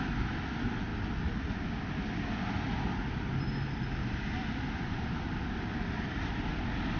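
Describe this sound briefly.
Steady city street ambience on a busy avenue: an even wash of traffic noise with no single event standing out.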